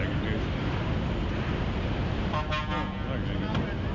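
A vehicle horn gives one short, flat toot a little past halfway, over a steady low rumble of engines and traffic.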